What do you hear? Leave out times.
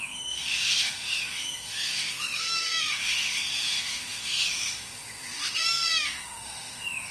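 A bird gives the same short arched call.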